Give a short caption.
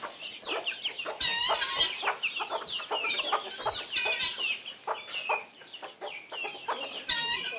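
Poultry feeding on scattered rice. A brood of guineafowl keets peeps constantly in high, quick calls, and hens cluck lower. Many short sharp taps run through it, from beaks pecking grain off the hard ground.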